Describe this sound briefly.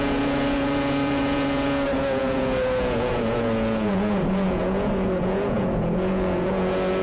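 Engine of a 1600 cc touring race car heard from inside the cockpit, running hard at high revs.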